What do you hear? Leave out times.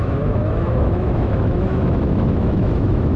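Can-Am turbo UTV's turbocharged three-cylinder engine running hard at race speed over a dirt track, a loud steady noise mixed with wind rushing over the onboard microphone.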